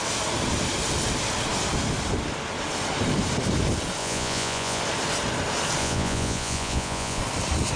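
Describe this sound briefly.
Fire hose spraying water onto a burned-out semi-truck cab: a steady rushing hiss over a low rumble, without letup.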